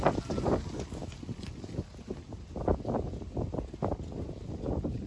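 Wind buffeting the camera microphone: a low, uneven rumble that drops away sharply at the end.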